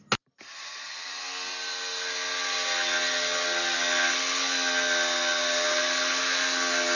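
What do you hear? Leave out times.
Corded jigsaw cutting through a pine board.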